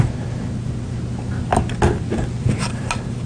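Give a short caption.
AA batteries being pushed into a Tascam audio recorder's plastic battery compartment: a series of irregular small clicks and taps as they seat against the spring contacts, over a steady low hum.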